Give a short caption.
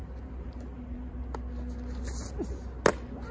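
A pitched hardball baseball smacking into a catcher's leather mitt.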